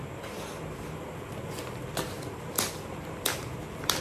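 Handling noise as the next suit is brought out: four sharp crackles in the second half, roughly one every two-thirds of a second, over a steady low hum.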